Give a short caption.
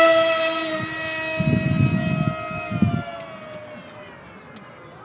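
Electric pusher motor and propeller of a ParkZone Stryker F-27c RC flying wing spooling up quickly to a loud high whine at launch.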